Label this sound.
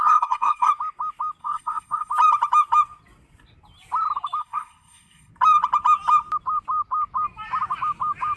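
zebra dove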